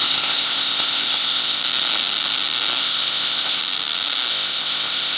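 MIG welding arc from a Lincoln 210 MP crackling steadily as a fillet bead is run along a steel T-joint.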